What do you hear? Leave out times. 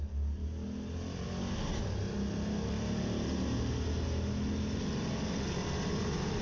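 Turbocharged 4.6-litre two-valve V8 of a Ford Mustang Bullitt, heard from inside the cabin on a quarter-mile pass.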